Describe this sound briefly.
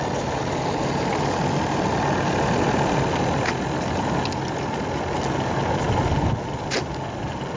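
Live steam model truck running as it drives.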